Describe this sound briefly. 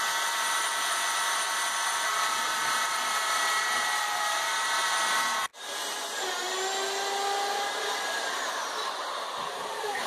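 Electric router on a router table running with a steady high motor whine, trimming plywood edges.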